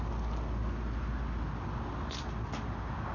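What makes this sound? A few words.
street noise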